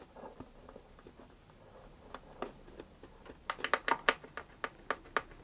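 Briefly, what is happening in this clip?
Light clicks and taps of a violin body and a wooden clamp being handled as the clamp is fitted to hold the reglued ribs against the neck block.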